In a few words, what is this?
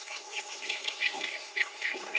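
frying pan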